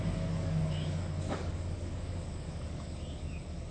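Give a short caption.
A low engine drone with several steady pitch lines that drift slowly.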